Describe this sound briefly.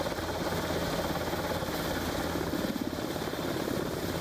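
Helicopter running nearby: a steady low hum under a loud, constant rushing noise.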